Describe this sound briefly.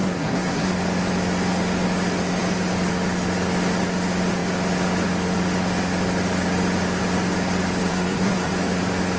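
Cessna 150's four-cylinder Continental O-200 engine and propeller heard from inside the cabin in cruise: a loud, steady drone with airflow hiss.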